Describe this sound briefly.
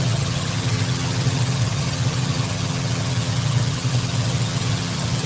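Rolls-Royce Merlin 22 V12 aero engine ground-running with its propeller turning: a steady low-speed run.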